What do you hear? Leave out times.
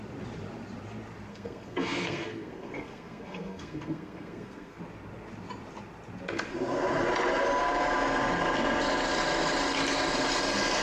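Wood lathe spinning a rolling-pin blank while a turning tool cuts it flat.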